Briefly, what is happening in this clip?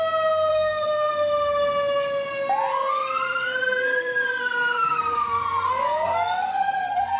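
Fire engine sirens.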